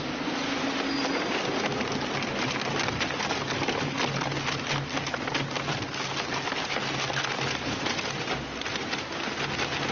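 Grupo SPR RS 85 twin-shaft shear shredder tearing printed cardboard sheets between its toothed cutter discs: a dense, steady crackle of ripping board over the low hum of the machine.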